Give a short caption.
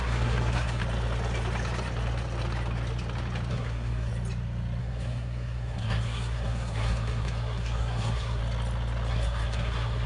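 Komatsu D20A small crawler bulldozer's diesel engine running steadily under load as it pushes soil, with a fine clatter from the steel tracks.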